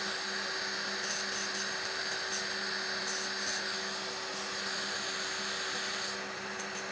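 Electric nail drill with a flat sanding disc bit running at a steady pitch, grinding gel off fingernails, with brief scratchy grinding sounds several times as the disc bears on the nail.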